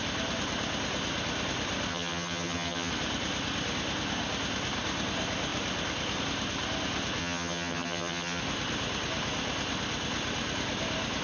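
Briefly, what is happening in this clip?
Truck-mounted mobile rice mill running steadily, its engine driving the hulling machinery as paddy is milled.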